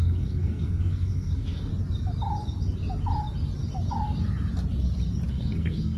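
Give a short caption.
Outdoor ambience: birds calling.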